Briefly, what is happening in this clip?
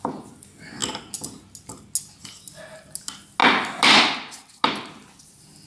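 Hands kneading a soft sweet potato dough in a glass bowl: a run of short squishing and knocking sounds.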